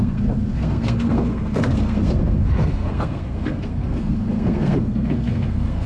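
Boat's outboard motors running with a steady low hum, under wind noise on the microphone and scattered short knocks and clicks from the deck.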